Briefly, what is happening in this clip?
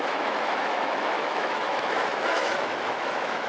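A field of dirt-track modified race cars with V8 engines running together as a pack, a loud steady engine drone.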